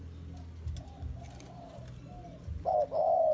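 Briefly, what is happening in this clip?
Spotted doves cooing: repeated falling coo notes in loud runs.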